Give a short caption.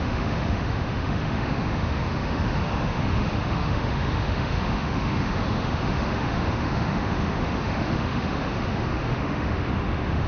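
Steady rushing of water and surf where an opened lagoon drains through a channel into the sea.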